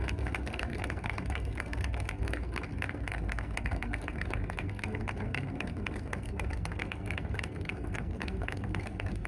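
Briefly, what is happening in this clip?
Audience applauding.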